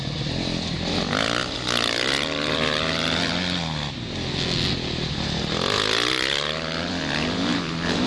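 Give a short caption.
Suzuki RM-Z450 single-cylinder four-stroke motocross engine heard close up from the rider's helmet camera, its pitch repeatedly climbing under throttle and dropping back as the rider shifts and rolls off, with wind rushing over the microphone.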